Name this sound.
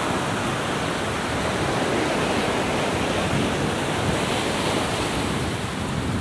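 ocean waves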